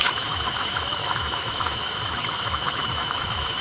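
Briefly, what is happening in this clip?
Mutton and onions frying in oil in a pot over a wood fire: a soft steady sizzle with scattered crackles and a few sharper ticks.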